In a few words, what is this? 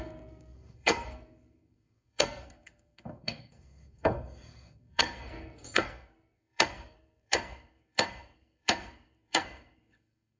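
hammer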